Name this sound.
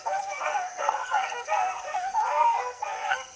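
beagle pack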